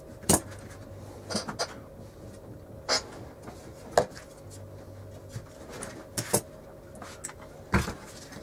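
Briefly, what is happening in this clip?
Scattered clicks and knocks of hand tools being handled and set down on a table, among them a steel caliper and a bench vise.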